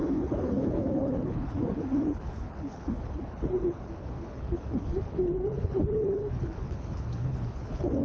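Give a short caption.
Wind buffeting the microphone of a moving bicycle's camera.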